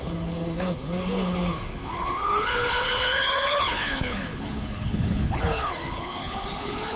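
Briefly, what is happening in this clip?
TFL Pursuit RC race boat running flat out on a speed pass.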